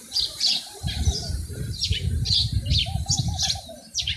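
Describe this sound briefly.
Small birds chirping rapidly and continuously in high, short notes.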